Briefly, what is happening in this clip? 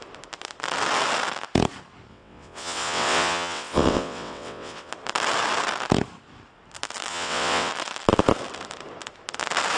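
A Mad Dog consumer fireworks cake: the fuse hisses.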